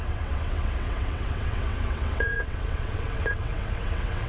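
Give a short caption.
Steady in-cab running noise of a Pierce Velocity fire engine driving on the highway: the 470 hp Detroit Series 60 diesel with road and tyre rumble.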